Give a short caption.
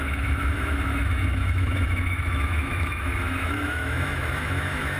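Vintage supermodified race car's engine at full racing speed, heard loud from on board.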